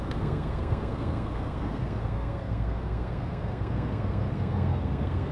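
Low, steady rumble of street traffic, swelling a little in the middle.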